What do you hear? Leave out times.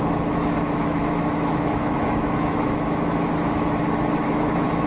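Engine of a homemade rail speeder running steadily at cruising speed: a constant, unchanging drone.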